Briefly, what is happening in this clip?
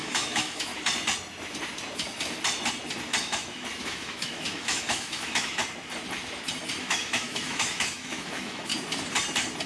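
Freight train wagons rolling past.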